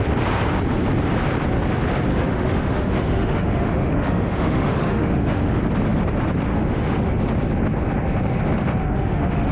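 Wind buffeting the microphone on a moving motorcycle, a loud steady rush with the bike's running noise underneath.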